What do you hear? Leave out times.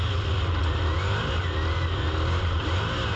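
Super Late Model dirt race car's V8 engine running hard at racing speed, heard close from a camera mounted on the car. The revs rise and fall repeatedly with the throttle through the corner, over a steady low rumble.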